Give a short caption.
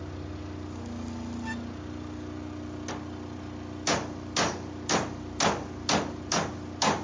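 A steady droning machine hum.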